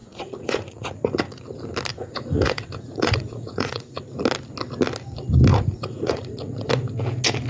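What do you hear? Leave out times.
Raw basmati rice being chewed: many sharp, crisp crunches in quick, uneven succession.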